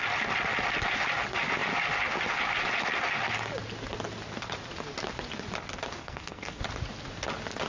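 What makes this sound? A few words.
popcorn pan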